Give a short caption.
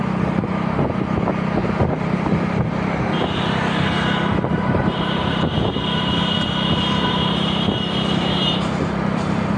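Road-vehicle horns honking over a steady engine hum.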